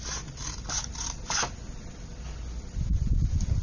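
Scissors snipping through folded paper, a few short cuts in the first couple of seconds, followed by paper rustling and low bumps as the cut piece is pulled free near the end.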